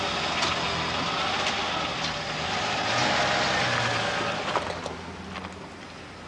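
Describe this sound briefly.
A car door shuts with a loud slam after a few light clicks.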